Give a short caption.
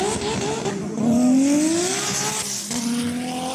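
Go-kart engine revving up and rising steadily in pitch as the kart spins donuts.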